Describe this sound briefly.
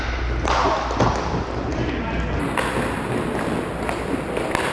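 Inline roller hockey play: skate wheels rolling on the rink floor.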